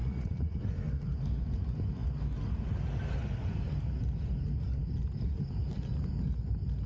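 Steady low rumble of wind and road noise on a bicycle-mounted action camera's microphone as the bike climbs slowly on asphalt.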